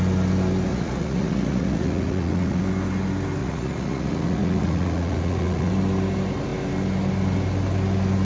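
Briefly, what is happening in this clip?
John Deere X370 lawn tractor's engine running under load while mowing with the bagger fitted.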